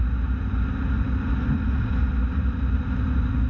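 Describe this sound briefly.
Vehicle driving steadily along a highway, picked up by a camera mounted low on the outside: a loud, unbroken low rumble of road, wind and engine noise.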